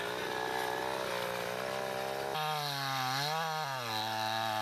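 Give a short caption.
Large Stihl two-stroke chainsaw running at high revs, cutting into a tree trunk at its base. Its pitch dips and recovers several times as the chain bites into the wood.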